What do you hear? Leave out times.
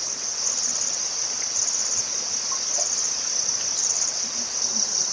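Chorus of forest insects: a steady, high-pitched pulsing trill.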